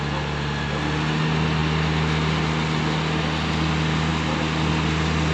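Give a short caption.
Ride-on rice transplanter's small engine running steadily, growing louder as the machine comes closer; its note steps up and down a few times as the engine speed changes.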